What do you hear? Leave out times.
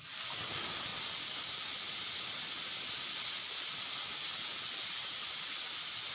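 Aluminium pressure cooker whistling on a gas flame.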